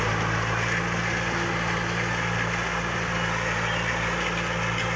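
Kubota M6040 SU tractor's diesel engine running steadily under load as it pulls a disc plough through soil.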